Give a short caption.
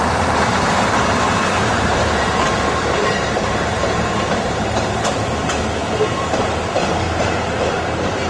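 Shimabara Railway KiHa 22 diesel railcar running past.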